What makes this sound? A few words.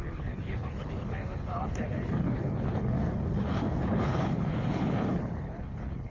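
wind noise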